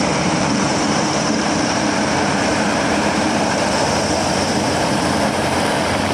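Griffon 12000TD passenger hovercraft coming ashore from the sea onto a shingle beach: its twin ducted propellers and lift fans run with a loud, steady drone over the hiss of air and spray. A deeper hum comes in about five and a half seconds in.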